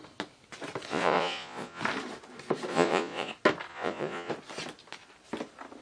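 A model airplane wing and its mechanical retract gear being handled and turned over on a table: a string of irregular knocks, taps and scrapes.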